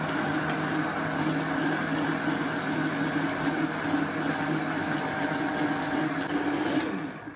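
Countertop blender motor switching on suddenly and running steadily while blending a sauce as oil is drizzled in through the lid opening; it winds down with a falling pitch about six and a half seconds in.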